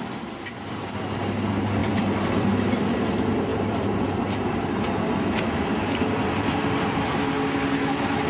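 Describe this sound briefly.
Narrow-gauge Zillertalbahn train approaching and passing close by, its carriages rolling past with steady wheel and rail noise.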